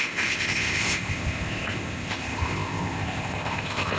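Steady rumble of road traffic, car and motorbike engines passing close by, with a few short metallic clicks of a spatula against a steel wok in the first second and again near the end.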